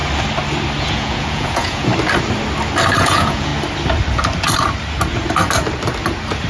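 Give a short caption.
Irregular clinks, taps and knocks of metal parts being handled and set in place as a Fuji Spray Mini Mite 4 turbine's motor assembly is fitted into its metal cabinet, coming in short clusters with pauses between.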